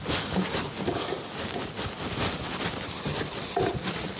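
A hand mixing sticky pizza dough and flour in a stainless steel mixer bowl: soft, irregular patting and squishing, with one sharper tap near the end.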